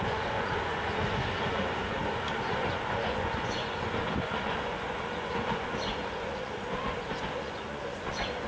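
CFR Class 41 electric locomotive and its passenger train pulling away into the distance: rolling rumble with a steady electric whine, slowly fading, with a few scattered clicks.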